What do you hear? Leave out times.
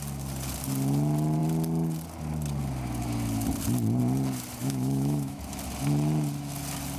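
BMW E36 M3's straight-six engine heard from inside the cabin, driven hard. It rises in pitch again and again under acceleration and falls back as the driver lifts off and brakes between corners.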